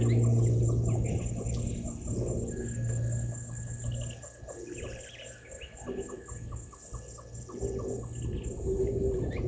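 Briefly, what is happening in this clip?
Bushveld birds chirping over a steady high whine and a rapid run of evenly spaced short calls.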